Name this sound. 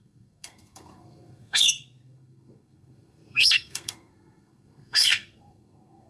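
myna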